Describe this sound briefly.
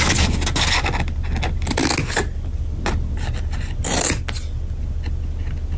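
Fabric scissors cutting through fused fabric and interfacing: a run of irregular crisp snips and slicing strokes.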